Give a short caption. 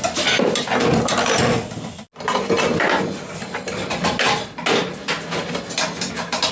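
Irregular metal clinks, knocks and scrapes as shafts and fittings are worked by hand into a sewing machine head.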